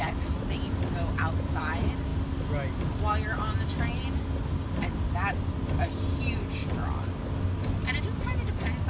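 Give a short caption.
Steady engine and road drone heard inside the cabin of a moving Chevrolet van at highway speed, with faint, indistinct talk over it.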